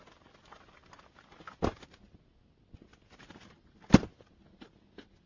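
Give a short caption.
Dumbbells knocking as they are handled.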